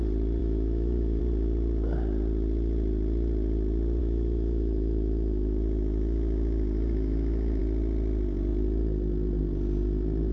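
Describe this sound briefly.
Superbike engine running at low revs, a steady even engine note as the bike idles and rolls slowly.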